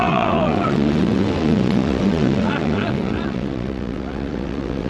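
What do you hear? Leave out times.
Steady loud drone of a C-47 Dakota's twin radial engines heard inside the cabin, with the open jump door letting in air noise.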